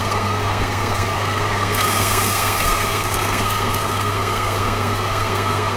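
Angel Juicer twin-gear slow juicer running: a steady low motor hum with a faint higher whine as wheatgrass is fed into its gears and crushed.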